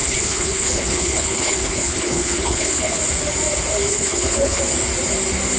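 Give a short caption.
Steady night-time outdoor ambience: a constant high insect drone over a low rumble, with short faint low calls scattered through.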